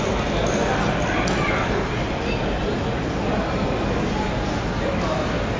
South Ferry Plaza, Whitehall St, New York, NY, USA - Staten Island Ferry Terminal, Lower Manhattan
Waiting area of the Staten Island Ferry Terminal.
14 April 2018, 09:30